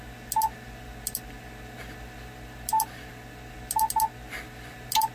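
Yaesu FTDX10 transceiver's touchscreen keypad beeping as a frequency is keyed in: about six short, identical beeps, each with a click, at an uneven pace and with two in quick succession near the end.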